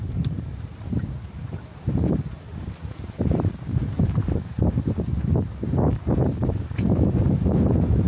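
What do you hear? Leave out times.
Wind buffeting the microphone: a gusty low rumble that swells and fades.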